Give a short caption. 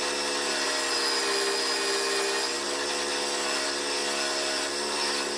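Electric drill driving a homemade wood lathe, its motor whining steadily with small dips in pitch now and then as sandpaper is pressed against the spinning wooden spindle.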